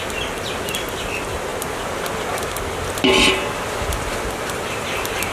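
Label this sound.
outdoor ambience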